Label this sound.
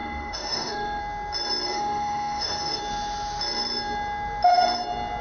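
bell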